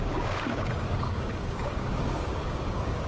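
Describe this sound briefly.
Steady rush of a flowing tailwater river.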